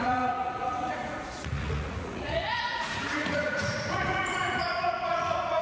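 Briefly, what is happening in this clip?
A basketball bouncing on a hardwood gym floor during play, among voices of players and spectators echoing in a large gym.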